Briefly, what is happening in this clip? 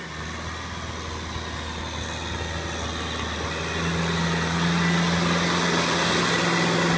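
Tractor engine running steadily while it drives a rotary tiller through wet paddy soil.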